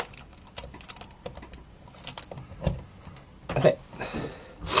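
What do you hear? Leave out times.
Rapid, irregular light clicks and taps of hands handling cables and small parts on the open metal chassis of a flat-screen monitor.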